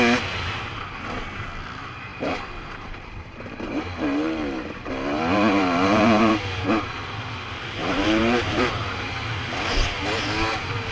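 Motocross bike engine revving hard and easing off again and again, its pitch rising and falling several times as the rider opens and closes the throttle on the track.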